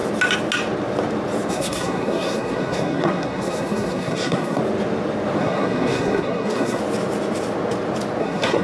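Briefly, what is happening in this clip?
Brush scrubbing an antique Briggs & Stratton 5S engine's cylinder block in a plastic tub of lacquer thinner to degrease it. Scattered sharp clinks and knocks come as the part and brush hit the tub.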